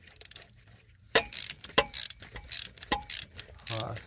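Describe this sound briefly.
Socket ratchet clicking in short, irregular strokes on a long extension, backing out the top mounting bolt of a 12-valve Cummins starter.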